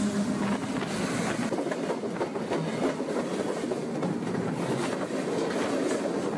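Train cars rolling directly over a phone lying between the rails: a loud, continuous rumble of steel wheels on the track, thick with rapid clatter.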